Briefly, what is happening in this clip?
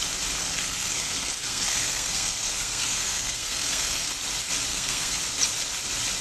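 Diced chicken and chopped ingredients sizzling in hot oil in a frying pan.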